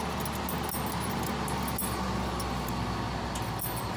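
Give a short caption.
Metal key blanks clinking against each other and the wire display hooks as they are hung on a rack.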